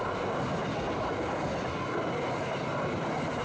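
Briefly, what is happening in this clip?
Freight train of container wagons rolling past close by, a continuous rumble of steel wheels on rail with steady squealing from the wheels.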